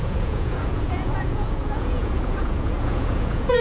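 Bus engine running close by, a steady low rumble, with faint voices about a second in and a voice near the end.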